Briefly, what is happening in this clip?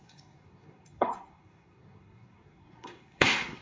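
Hot oil in a wok under a wire spider strainer of fried eggplant.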